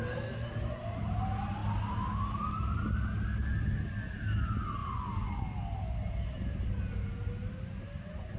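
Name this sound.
ambulance siren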